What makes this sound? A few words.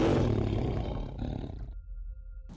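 thunderstorm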